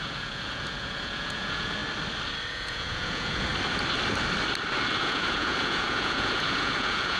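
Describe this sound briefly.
Kawasaki Ninja 300's parallel-twin engine running under way, buried in wind noise on the microphone and hiss from the wet road.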